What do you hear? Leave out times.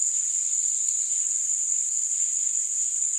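Insect chorus in a summer forest: a steady, high-pitched drone, with faint short chirps now and then.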